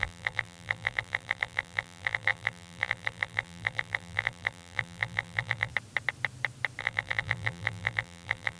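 iPhone keyboard clicks as a text message is typed: quick, irregular taps, about six a second, in bursts with short pauses.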